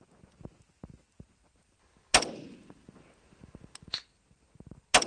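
Two rifle shots from a 20-inch Colt AR-15 A4 firing 77-grain 5.56 match ammunition, about three seconds apart, each trailing off in a ringing echo. Each shot is followed about two seconds later by a fainter sharp crack.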